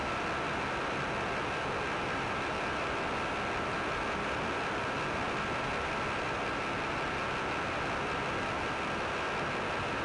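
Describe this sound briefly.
Paramotor engine and propeller running steadily in flight. It is loud and unchanging, a dense rush of noise with a thin steady whine on top.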